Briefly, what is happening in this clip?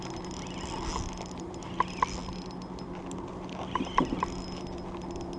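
Spinning reel worked against a hooked fish on light gear: a steady low hum under scattered sharp mechanical ticks, a few of them in quick pairs.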